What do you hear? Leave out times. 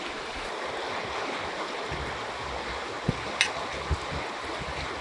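Steady rush of flowing river water.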